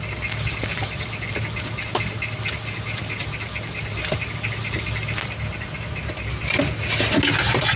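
A kitten's paws and claws scratching and tapping on cardboard boxes and a wooden crate: scattered light ticks, then a short cluster of louder scratches about six and a half seconds in, over a steady low hum.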